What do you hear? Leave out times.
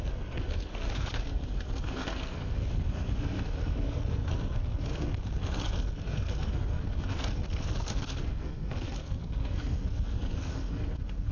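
Steady wind noise on the microphone while a Yeti SB75 mountain bike descends a loose dirt trail at speed. Its tyres crunch and scrape over dirt and small rocks, with frequent clatters and knocks from the bike over the bumps.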